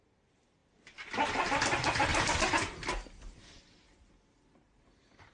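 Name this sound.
toy duck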